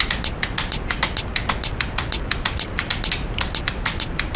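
Short, sharp snare hits built from recorded handclaps, repeating in a steady loop of about two strong hits a second with softer ones between, heard through a high-pass filter that thins out their low end.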